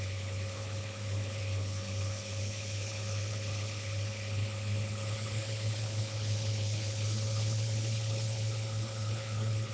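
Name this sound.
sander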